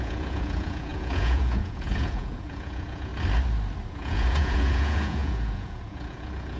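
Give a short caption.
Force Traveller van's diesel engine running after a cold start, revved up in repeated surges between steadier stretches. The owner judges it a superb engine in excellent condition.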